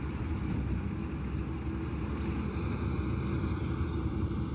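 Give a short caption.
Changfa CF866 combine harvester running as it harvests, its engine and threshing machinery making a steady, dense drone.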